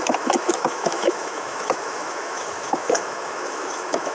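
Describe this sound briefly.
Computer keyboard keys being typed.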